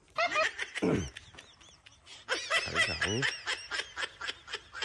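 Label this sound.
fishing reel drag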